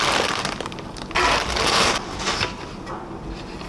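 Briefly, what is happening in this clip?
Unboxing kitchenware: plastic packaging and bubble wrap crinkling and rustling in irregular bursts, with light clinks of a metal wire rack in a ceramic dish and a stainless steel pan being handled.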